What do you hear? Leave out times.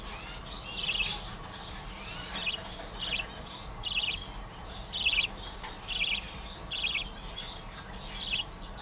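Budgerigar chick calling in short, repeated chirps and squawks.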